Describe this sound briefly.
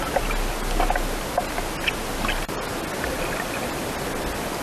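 Underwater ambience picked up by an action camera in its waterproof housing on a speargun.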